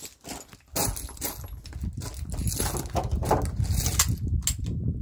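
A series of light clicks and knocks over a steady low rumble, stopping shortly before the end.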